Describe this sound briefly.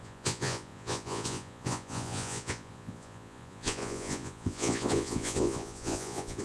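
Cardboard subscription box being opened and its packaging handled: paper and cardboard rustling and crinkling in irregular bursts, with a few sharp clicks and taps, as the sticker seal is torn.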